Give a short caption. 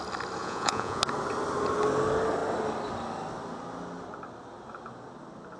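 Rolling bicycle heard from a camera mounted on it: a steady rush of tyre and wind noise with scattered sharp rattles from bumps in the road.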